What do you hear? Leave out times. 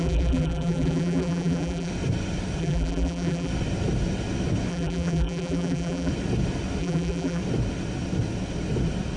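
Low rumble inside a car driving through hurricane wind and heavy rain, with frequent short, irregular thumps.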